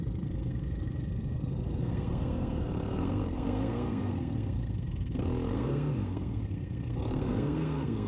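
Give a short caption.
ATV engines running: a steady low idle throughout.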